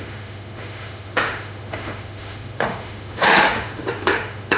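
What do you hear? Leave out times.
Cookware being handled: a metal baking pan and oven rack clattering as the pan goes into the oven, and dishes knocking on a wooden counter, heard as a string of separate sharp knocks and clinks over a faint steady low hum.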